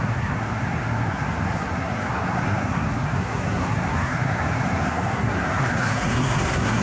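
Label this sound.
traffic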